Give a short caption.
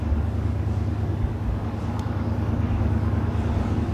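Japan Coast Guard patrol vessel Kunigami passing at speed: a steady low engine rumble with the hiss of its bow wave.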